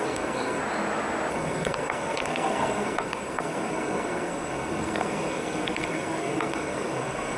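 Steady faint hiss with sharp clicks: a cluster about two to four seconds in, and a single loud one near the end.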